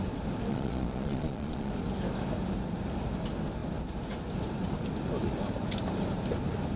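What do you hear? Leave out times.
Steady cabin noise inside an Airbus A380 taxiing: an even low hum and rumble from the engines at low thrust and the rolling aircraft, with a few faint ticks.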